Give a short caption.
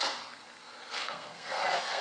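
Utility knife blade drawn through thin plywood sheet in several separate scraping strokes.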